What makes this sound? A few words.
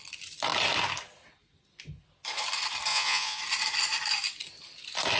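pebbles in jar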